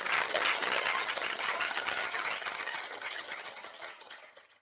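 Audience applauding, with a few voices in the crowd. The clapping fades from about three seconds in and cuts off abruptly just before the end.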